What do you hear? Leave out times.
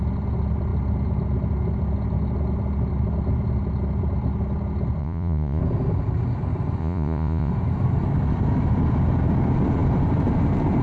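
Caterpillar C13 ACERT diesel engine of a 2009 NABI 416.15 transit bus idling steadily, heard from the rear seats inside the bus.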